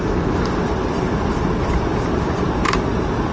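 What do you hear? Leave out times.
Steady background hum.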